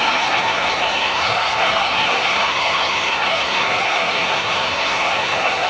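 HO scale model freight train rolling past on the layout: a steady rolling noise of the cars' wheels on the rails.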